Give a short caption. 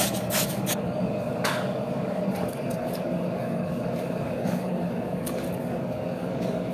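Peeled raw potato grated on a stainless-steel box grater.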